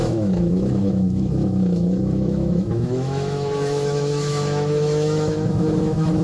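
Off-road 4x4's engine revving hard under load in second gear while it strains to push through deep mud. The pitch dips soon after the start, then climbs about two and a half seconds in and holds high.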